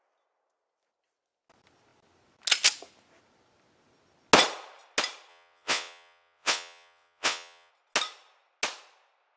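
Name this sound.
pistol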